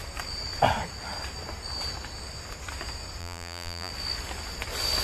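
Night insects calling in a steady high-pitched pulse. There is a short falling sound about half a second in, and near the end a rustle of leaves and undergrowth as a person lunges through the plants.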